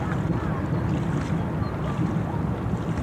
Stroomi Beach Tallinn, seaside
recording from the Sonic Surveys of Tallinn workshop, May 2010
21 May 2010, 15:24